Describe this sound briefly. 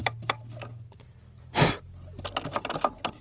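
A paintbrush scrubbing dirt off the top of a car's fuel pump and fuel tank: many short, dry, scratchy brush strokes, with three louder sudden sounds along the way.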